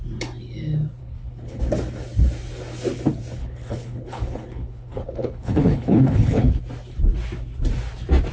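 Indistinct murmured voices with small knocks and clicks of objects being handled, over a steady low hum.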